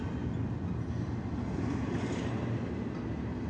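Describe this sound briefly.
Double-stack intermodal well cars of a freight train rolling past close by: a loud, steady rumble of steel wheels on rail.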